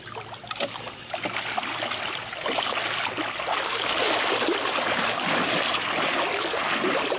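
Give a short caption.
Shallow muddy floodwater splashing and sloshing irregularly as a person wades and moves their hands through it.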